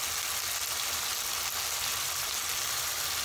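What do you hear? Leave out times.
Ground cashew-raisin paste frying steadily in hot oil in a non-stick pan, over a steady low hum.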